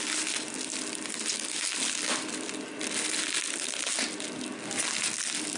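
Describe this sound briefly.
Plastic bubble wrap crinkling and crackling as it is handled and pulled open, with many small sharp crackles throughout.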